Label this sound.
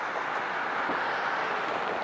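diesel locomotive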